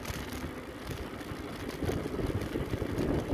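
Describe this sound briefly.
Wind rushing and buffeting over the microphone of a mountain bike being ridden, with the bike's own rolling noise underneath.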